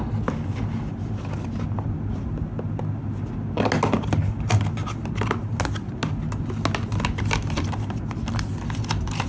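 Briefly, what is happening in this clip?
Paper rustling with scattered light taps and clicks as paper cutouts are handled and shuffled, some against a clear plastic box, over a low steady hum.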